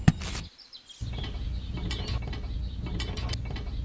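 Model tractor with a disc harrow pushed by hand through wet mud: quick ratchet-like mechanical clicking in repeated clusters over a low rolling rumble, with one sharp click just after the start.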